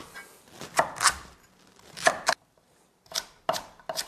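Chef's knife cutting Hokkaido pumpkin into rough cubes on a wooden cutting board: short, uneven knocks of the blade going through the firm flesh onto the board, about two a second.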